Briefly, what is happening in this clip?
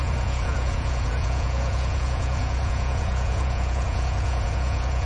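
Cessna 175's piston engine and propeller running steadily during a ground run, heard from inside the cabin as a loud, even drone. The run is to circulate leak-detector dye through the oil so the leaks show up.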